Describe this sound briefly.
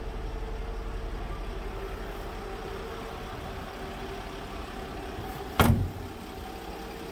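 Mercedes-Benz Sprinter 519 CDI's V6 diesel engine idling steadily.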